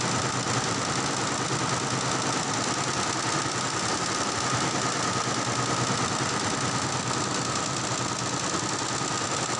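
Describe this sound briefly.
Alliance 17-head computerized embroidery machine running, its needles stitching in a fast, even clatter over a steady high hum.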